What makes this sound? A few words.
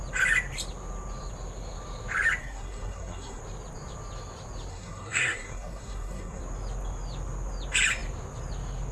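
insects and birds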